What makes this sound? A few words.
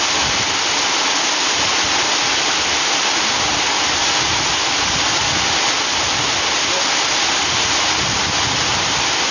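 rain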